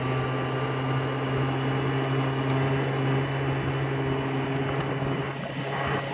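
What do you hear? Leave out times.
Moped engine running steadily at a constant cruising speed, a droning hum that holds one pitch throughout.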